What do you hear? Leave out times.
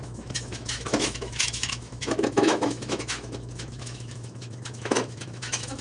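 Scattered clinks and knocks of hard objects over a steady low hum.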